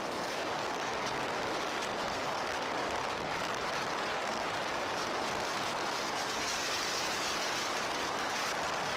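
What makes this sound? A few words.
motorcycle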